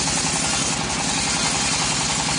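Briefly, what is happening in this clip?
Homemade band-saw mill running and sawing through a teak log.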